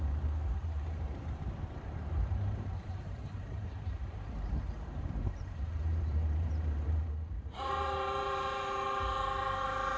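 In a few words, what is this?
foghorn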